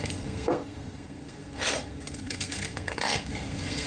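Hand-crafting sounds of glue stick and paper: the glue stick rubbing over cardstock, a single sharp tap about two-thirds of a second in, and two brief paper rustles later on.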